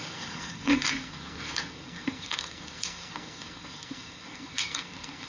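Minolta XD7 35mm film SLR being worked by hand: a series of sharp mechanical clicks, several in close pairs, the loudest about a second in, typical of the shutter firing and the controls being clicked.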